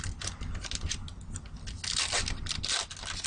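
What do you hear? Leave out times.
Wrapper of a Topps Strata football card pack being torn open and crinkled by hand.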